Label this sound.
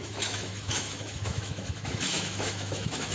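footsteps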